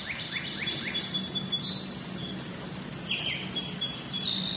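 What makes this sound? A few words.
insects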